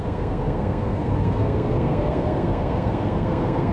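Steady road and engine noise inside the cabin of a Subaru car driving at highway speed, an even low rumble.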